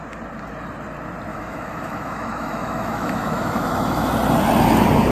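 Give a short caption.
A van drives up and passes close by on an asphalt road.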